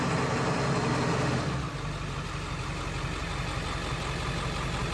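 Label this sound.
diesel engine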